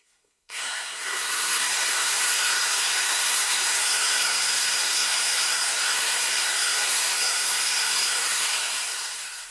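Hand-held electric drill with a paddle mixer churning plaster in a plastic bucket. The drill starts about half a second in with a rising whine as the motor spins up, then runs at a steady speed and dies away near the end.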